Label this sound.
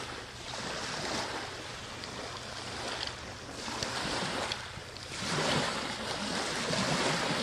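waves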